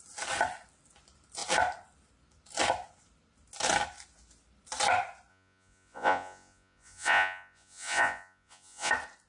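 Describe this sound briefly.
Chef's knife cutting a small onion on a wooden cutting board.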